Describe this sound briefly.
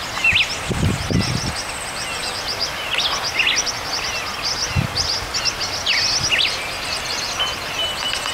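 Rural outdoor ambience: many small birds chirping and whistling in short, scattered calls, with a few high buzzing trills over a steady low hiss.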